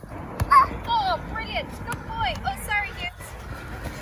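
A young child's high-pitched wordless calls and squeals, a string of short rising and falling cries over a couple of seconds, with a single thump just before them.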